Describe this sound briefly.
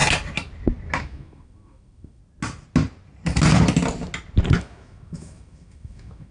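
Handling noise from a phone held close to the body: fabric rubbing and scraping over the microphone in irregular rustling stretches, with a few knocks and thunks.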